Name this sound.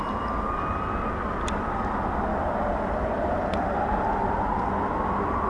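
siren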